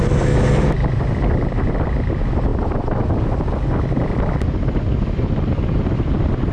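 KTM 390 Adventure motorcycle engine running steadily under way, with wind buffeting the microphone.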